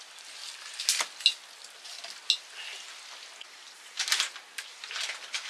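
Open wood fire crackling under a wok of heating oil, with irregular sharp pops and short bursts of sizzling, the loudest about a second in and again about four seconds in.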